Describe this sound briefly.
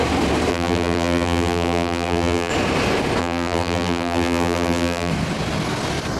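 KRL electric commuter train running past along the track.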